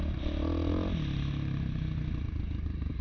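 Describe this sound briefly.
Kawasaki KX450F motocross bike's single-cylinder four-stroke engine being ridden hard on a dirt track, revs rising and falling through throttle and gear changes, with occasional knocks.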